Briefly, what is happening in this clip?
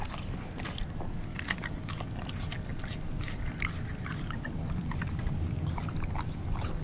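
Doberman chewing and biting a piece of raw meat, with irregular wet smacks and clicks of the teeth.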